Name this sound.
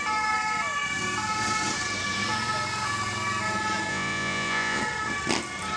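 siren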